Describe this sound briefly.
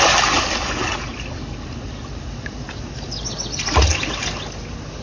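A child dropping into a swimming pool: a loud splash as he goes under.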